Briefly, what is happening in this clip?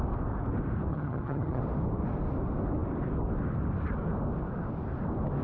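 Steady rush of whitewater and spray with low rumbling wind buffeting, heard on an action camera riding a breaking wave close to the surfboard.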